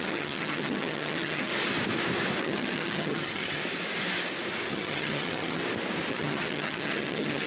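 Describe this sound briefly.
Wind blowing across the microphone on the open deck of a ship at sea, mixed with the rush of the sea.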